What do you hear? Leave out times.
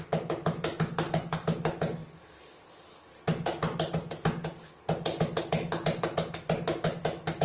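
Rotti dough being patted flat by hand on a floured counter.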